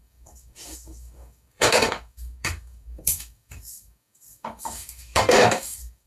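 Paper and a roll of double-sided tape being handled on a wooden tabletop: several short, sharp rustles and clacks, the loudest about one and a half seconds in and near the end.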